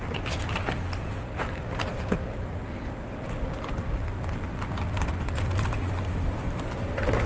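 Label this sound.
clicking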